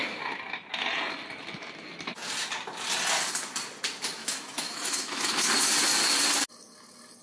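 Toy dominoes toppling in chain reactions: rapid clicking and clattering that swells to a dense clatter, then cuts off. Near the end a quieter, duller domino clatter plays through a laptop's speaker.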